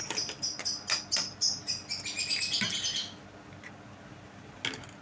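Eggs being tapped and cracked on the rim of a stainless steel bowl: a string of faint clicks and taps over the first three seconds and one more near the end. High-pitched chirping runs over the first three seconds.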